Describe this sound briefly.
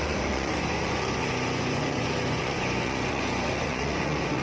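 Engine noise of slow-moving vehicles, a steady low hum.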